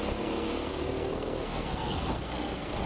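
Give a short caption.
Go-kart's small engine heard onboard, its pitch rising as it accelerates and dropping back again and again through the laps, with a few brief higher-pitched squeals.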